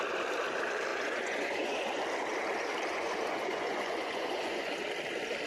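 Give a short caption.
Shallow stream running over rocks and stones.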